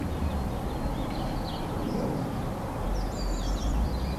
Krems an der Donau, Österreich - between Stadtpark & the city
the sounds of birds from the Stadtpark mix beautifully with the machine- & manmade sounds of a busy day in Krems